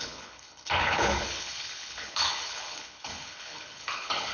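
Breaded sea bass fillets sizzling in oil in a frying pan as a wooden spatula scrapes under them to lift them out. There are sharp scrapes or knocks about one second and two and a half seconds in, each followed by a fading sizzle, and a smaller one near the end.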